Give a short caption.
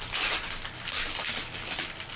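Topps Chrome trading-card pack wrappers crinkling and tearing as the packs are ripped open and handled by hand.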